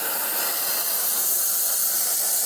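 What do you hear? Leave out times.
Thermofonte steam-and-vacuum cleaner's narrow nozzle hissing steadily as it jets steam and sucks at the same time along a window frame and its rubber seal, loosening and lifting the dirt.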